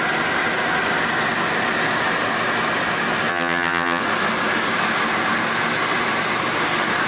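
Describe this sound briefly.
Steady engine and airflow noise inside the cabin of a Tecnam Sierra light aircraft, from its Rotax 912 four-cylinder engine and propeller. It is loud and even throughout.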